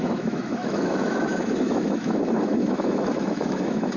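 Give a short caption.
City road traffic running.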